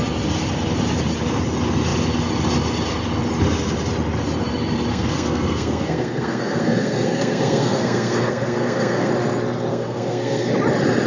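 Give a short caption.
Steady rumbling roar of a foundry at work, with gas burning off in flames from the vents of freshly poured brake-drum sand moulds.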